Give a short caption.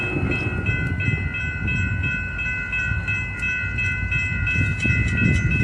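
Freight train's multi-chime air horn sounding the grade-crossing signal of long, long, short, long.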